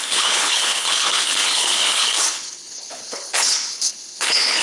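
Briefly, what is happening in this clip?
Arc welding on heavy steel.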